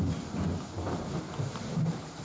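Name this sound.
footsteps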